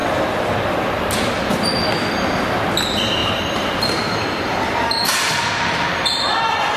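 Indoor ball-game sounds in a reverberant sports hall: sharp thuds of a tchoukball striking and being caught, about five in all, mixed with short high squeaks of shoes on the court floor, over a steady hum of hall noise.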